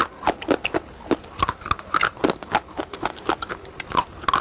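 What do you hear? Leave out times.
Close-miked crunching and chewing of dry, brittle clay-like sticks: a dense run of sharp crackling crunches.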